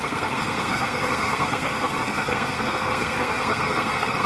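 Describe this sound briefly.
Steady, loud rushing noise while water is drained out of a household gas line at the meter; the water had collected in the pipe and blocked the gas supply.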